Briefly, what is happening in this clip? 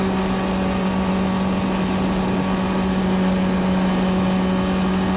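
Kawasaki Z900's inline-four engine through an Ixil SX1 full exhaust system under way.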